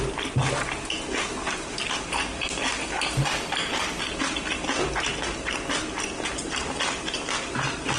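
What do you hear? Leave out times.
Close-miked chewing and mouth sounds of a person eating fried rice with stir-fried webfoot octopus and pork belly: a dense run of wet smacks and clicks. Chopsticks now and then scrape and tap against the metal pan.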